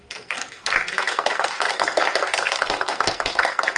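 A small audience applauding: a few hand claps, then a steady patter of clapping from about a second in.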